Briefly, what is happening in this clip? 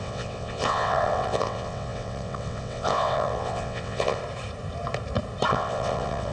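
A tennis ball bouncing on a clay court several times between points, as sparse sharp knocks over faint crowd murmur.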